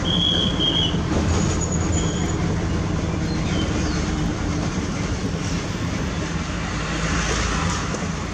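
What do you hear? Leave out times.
Mitsubishi Fuso truck's diesel engine running under way, heard inside the cab with road noise.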